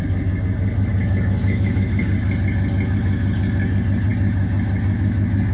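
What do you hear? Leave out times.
1978 Chevy C10's 350 small-block V8 idling steadily through its dual exhaust, soon after its first start of the day, with no funny noises.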